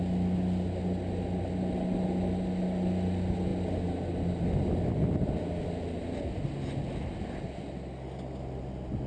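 Outboard motor running steadily as a small aluminium fishing boat travels across choppy water, with wind and water rushing past; the engine note drops a little about six seconds in.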